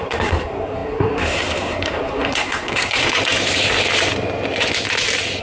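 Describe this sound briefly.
Knife cutting open the plastic film on a foam tray of ground beef.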